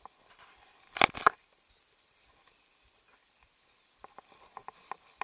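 A small bream flapping in a landing net on grass: a loud cluster of rustling slaps about a second in, then a few scattered soft taps near the end.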